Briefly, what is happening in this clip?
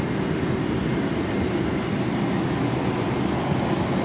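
Steady rushing noise of the Boeing 777-300ER's cabin air conditioning.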